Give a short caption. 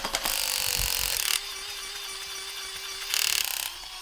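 Motor and plastic gearbox of a crawling-soldier toy overdriven from a bench power supply, clattering rapidly in loud stretches alternating with quieter ones.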